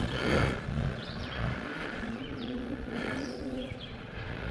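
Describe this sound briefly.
Dirt bike engine running at low revs on a rough trail, rising and falling with the throttle.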